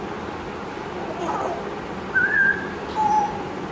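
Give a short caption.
African grey parrot giving a string of short whistles and squeaky calls. The first and loudest slides down in pitch; the later ones are brief, higher chirps, some rising.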